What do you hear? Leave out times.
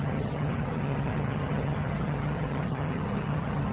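Hydraulic piling rig running with a steady engine drone.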